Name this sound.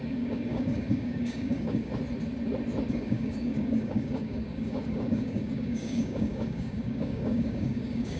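train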